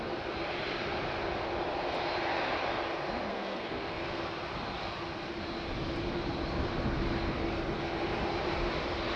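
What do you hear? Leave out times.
Boeing 747-8F freighter's four GEnx-2B jet engines at taxi power as the aircraft taxis past.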